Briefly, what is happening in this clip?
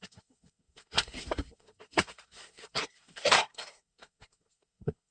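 Irregular knocks, scrapes and clattering of loose material being handled, dragged and dropped by hand, as when clearing debris.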